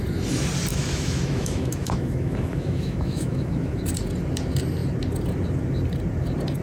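Allen key turning out the small trigger screw in a Planet Eclipse 170R paintball marker's metal frame: faint scattered metal clicks and light handling sounds, with one clearer click about one and a half seconds in.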